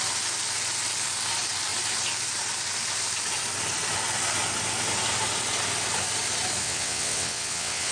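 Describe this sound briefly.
Hot juices sizzling in a cast iron Dutch oven, a steady hiss, with faint scrapes and ticks of metal tongs and a spatula against the pot.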